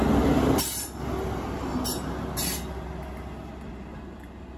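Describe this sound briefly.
Class 43 HST power car running light.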